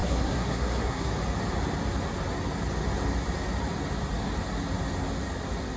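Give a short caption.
A rail wash train passing: its diesel-powered generator runs and high-pressure water jets hiss onto the rail heads to clean off leaf residue, over the rolling of the cars on the track. The sound is steady.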